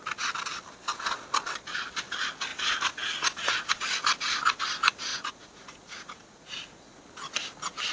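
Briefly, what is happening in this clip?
Scissors cutting through cloth: quiet, crisp snips and the blades sliding along the fabric, in runs with short pauses.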